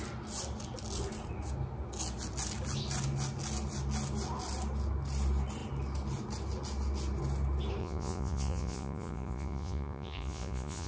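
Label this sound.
straight razor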